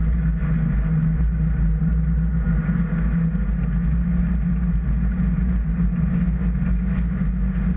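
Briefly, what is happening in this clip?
V1600-class rally car's engine running hard on an ice track, heard first through the caged cabin.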